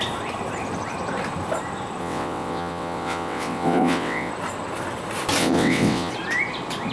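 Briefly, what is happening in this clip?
Leather laces and a wooden tool case being handled, with a few sharp knocks and rustles as the laces are threaded through drilled holes. Birds chirp in the background.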